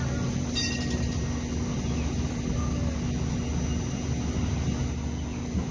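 Hong Kong MTR light rail vehicle running at the platform: a steady low rumble with a constant electric hum, and short high-pitched clicks about a second in and again near the end.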